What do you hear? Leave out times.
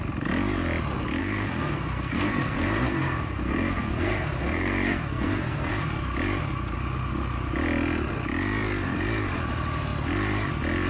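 Kawasaki off-road dirt bike engine running continuously at changing throttle, revving up and backing off as the bike is ridden along a rough wooded trail, with the bike rattling over the ground.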